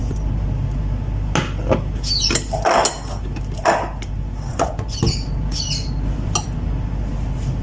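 Light clicks and knocks of a hand mixer and its beaters being handled against a glass bowl, mixed with several short high chirps or squeaks.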